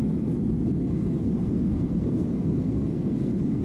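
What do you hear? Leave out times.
Steady low roar inside the cabin of a Boeing 737-900ER in flight: the CFM56-7B turbofan engines and air rushing past the fuselage.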